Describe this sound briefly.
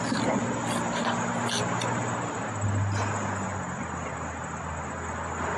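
Masking tape being peeled off a painted outboard motor cowling.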